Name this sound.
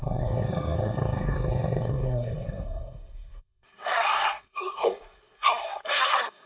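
elephant, flamingo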